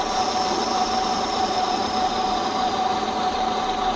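Metal lathe running at a steady speed while a parting tool cuts through a spinning graphite bar. A steady machine hum with a faint high whine that slowly falls in pitch.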